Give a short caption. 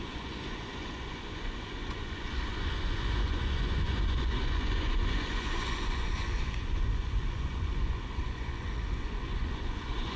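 Daiwa Saltist spinning reel being cranked to retrieve line, its gears whirring steadily.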